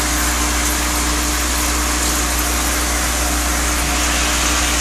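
Aquarium running with its air supply on: a steady low hum and a thin steady tone over an even hiss of air bubbling up through the water.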